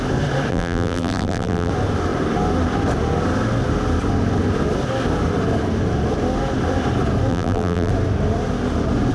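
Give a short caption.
An engine running steadily: a low, even rumble.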